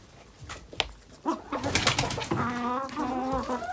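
Animal calls: a run of low, wavering, pitched cries that starts about one and a half seconds in and goes on to the end.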